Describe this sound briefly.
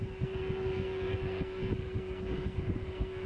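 Tow boat's engine droning at a steady pitch.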